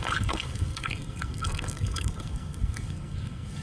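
Water splashing and trickling in a plastic tub holding live fish, with short crackly splashes, several close together near the start.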